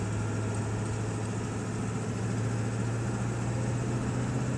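Ford 7.3-liter Power Stroke turbo-diesel V8 running steadily with a constant low drone as the truck is driven, burning diesel with natural gas fed in by a CNG dual-fuel conversion.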